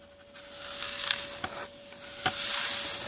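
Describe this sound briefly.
Small gold flakes and grains poured off a printed card into a plastic gold pan.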